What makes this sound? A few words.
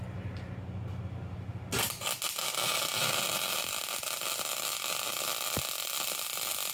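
welder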